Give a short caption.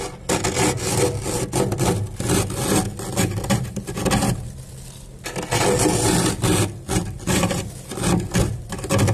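A spoon scrapes thick, fluffy freezer frost in repeated scraping strokes that come in irregular clusters.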